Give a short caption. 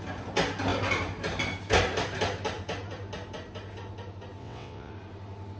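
Clatter of crockery and cookware being handled.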